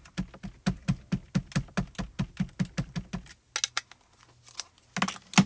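Small VersaMark ink pad tapped rapidly and repeatedly onto a clear photopolymer stamp, about four or five light taps a second for some three seconds, inking the stamp with VersaMark first. A few more clicks follow, the two loudest near the end.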